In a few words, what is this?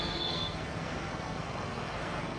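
traffic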